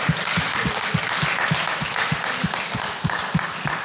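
Audience applauding, with single claps standing out about four times a second.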